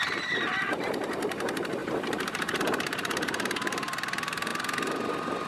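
Several two-wheel walking tractors' single-cylinder diesel engines running together under way, a steady, rapid, even chugging.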